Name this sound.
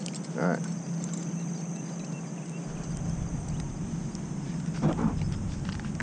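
child's voice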